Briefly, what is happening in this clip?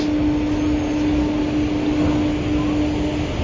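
Fabbri Booster thrill ride running with its arm turning slowly, heard from the gondola.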